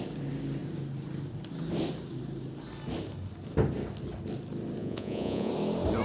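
Plastic bubble wrap crinkling and rustling as it is handled and snipped with scissors, with scattered sharp clicks and one loud thump about three and a half seconds in, over a steady low hum.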